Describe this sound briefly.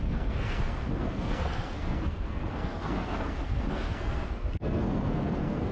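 Wind buffeting the microphone over the rush and splash of sea waves around a sailing jangada.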